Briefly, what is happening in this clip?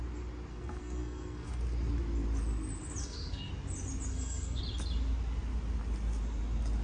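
Street ambience: a steady low rumble of road traffic.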